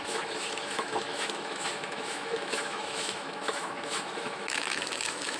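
Olive pieces frying in mustard oil in a wok, a steady crackling sizzle with faint scattered pops, rising to a louder hiss for a moment near the end.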